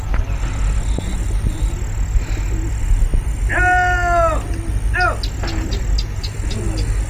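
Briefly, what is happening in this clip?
Distant shouting voices.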